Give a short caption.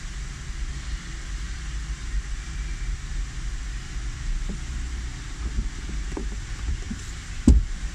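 Steady low rumble with an even hiss, typical of a car running close by.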